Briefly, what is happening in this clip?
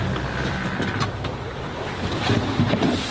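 Boat engine running steadily under two long rushes of noise as anchors are dropped and anchor line runs out over the side, with a brief shout in between.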